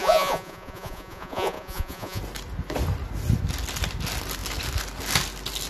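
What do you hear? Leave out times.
Clear plastic wrapping crinkling and rustling as a tripod is unwrapped by hand, with irregular crackles and small handling knocks.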